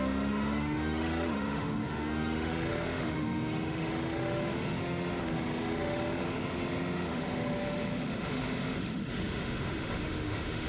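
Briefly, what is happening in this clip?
Aprilia RSV4 RF's V4 engine pulling hard through the gears.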